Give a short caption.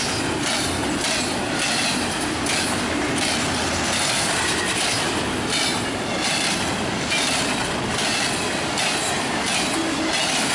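CSX double-stack container train's well cars rolling past fast: a steady rumble of steel wheels on rail with rapid clicking over the rail joints, and a faint high wheel squeal that comes and goes.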